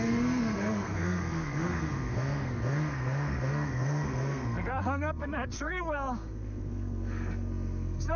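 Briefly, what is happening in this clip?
Ski-Doo Freeride 850 Turbo two-stroke snowmobile engine running under throttle, its note rising and falling over and over as the rider works the throttle.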